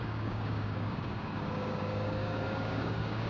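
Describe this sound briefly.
Motorcycle engine running at a steady cruise with wind and road noise.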